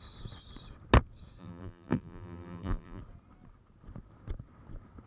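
Horse galloping on grass, heard close up from the rider's action camera: a steady run of dull hoofbeats, with several sharp knocks, the loudest about half a second in.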